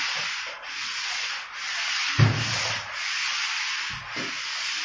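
Board duster rubbed back and forth over a whiteboard, erasing writing in repeated swipes about once a second, with a dull knock about two and a half seconds in.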